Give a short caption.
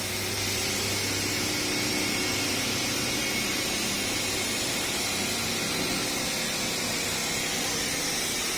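Diamond concrete-cutting saw running continuously through reinforced concrete, a loud steady high-pitched hiss over a motor hum that shifts in pitch.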